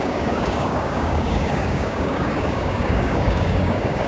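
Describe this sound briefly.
Intermodal freight train cars rolling past on the track below, a steady noise of wheels on rail, with wind on the microphone.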